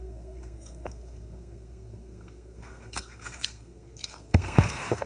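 A person chewing food open-mouthed with wet lip-smacking clicks, now and then, then a quicker, louder run of smacks and clicks near the end.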